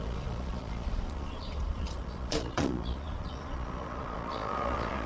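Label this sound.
pliers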